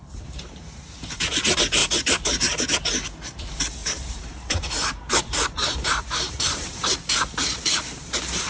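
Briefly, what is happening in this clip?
Felt-tip marker scribbling on paper over a cardboard box: rapid back-and-forth scratchy strokes.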